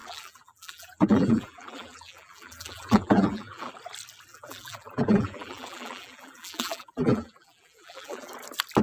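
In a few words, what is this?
paddle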